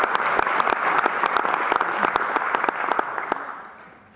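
Audience applauding, a dense patter of handclaps that dies away about three and a half seconds in.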